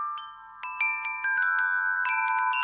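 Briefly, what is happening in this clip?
Wind chimes ringing, struck irregularly and often, several sustained tones overlapping and ringing on after each strike.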